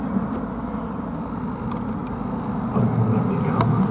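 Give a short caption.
Camera-handling noise as the camera is pushed up into a nest hole.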